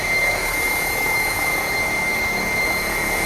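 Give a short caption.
Electric 700-size RC helicopter (Assault 700) flying at a low head speed of around 1100 RPM: a steady high-pitched whine over the rotor blades' whoosh.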